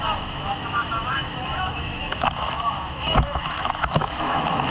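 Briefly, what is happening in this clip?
Steady rumbling noise of a fire truck.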